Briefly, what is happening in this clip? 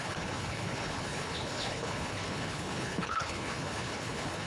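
A few small clinks and knocks of things being handled on a wooden camp table over a steady outdoor hiss.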